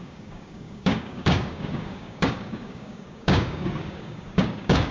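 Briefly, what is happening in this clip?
Aerial firework shells bursting in a rapid, irregular series of about twenty booms, sometimes two in quick succession. Each boom trails off in a rolling echo.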